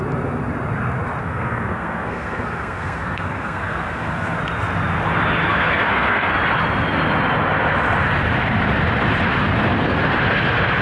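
Airbus A330-200 airliner's jet engines as it comes in low, touches down and rolls out: a steady jet roar with a faint high whine, growing steadily louder.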